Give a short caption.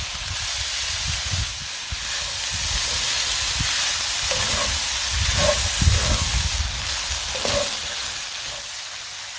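Broccoli and chicken sizzling steadily as they fry in a hot pan, with a low thump now and then.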